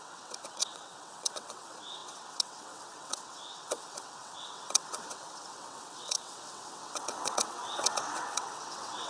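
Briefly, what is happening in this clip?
Great tit hammering a black sunflower seed open with its bill against a wooden perch.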